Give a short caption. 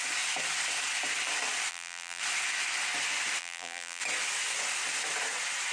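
Onion, ginger and garlic masala sizzling in hot oil in a frying pan while a steel spoon stirs and scrapes it, with sharp clicks of the spoon against the pan now and then.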